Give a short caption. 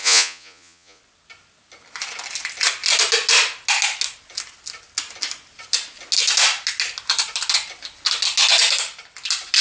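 Scroll saw running as its blade cuts a Manchurian walnut block.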